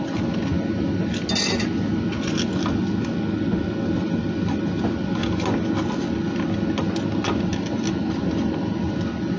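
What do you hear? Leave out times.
Small clicks and clatters of a Stylophone's plastic case and circuit board being handled and screwed back together with a small screwdriver.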